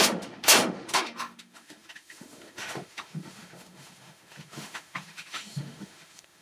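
Two loud rifle shots about half a second apart from the SCAR 16S stage rifle fired out of a van's rear door, each ringing briefly. Then scattered knocks and shuffling as the shooter moves through the van's cargo area, with a sharper knock near the end.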